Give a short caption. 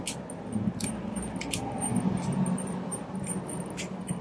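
Small metal push buttons on a 10-button combination padlock clicking as they are pressed down and let back up, with the lever held over, to feel which buttons resist and so belong to the code. There are a dozen or more irregular sharp clicks over a low rubbing of gloved hands on the lock.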